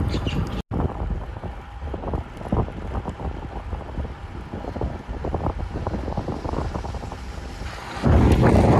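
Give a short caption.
Wind buffeting an action camera's microphone while riding a road bicycle.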